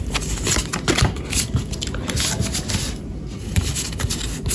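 A stack of Pokémon trading cards being flipped through by hand: cards sliding and flicking against each other in a run of faint, irregular soft clicks and rustles.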